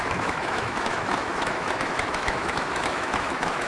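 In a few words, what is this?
applause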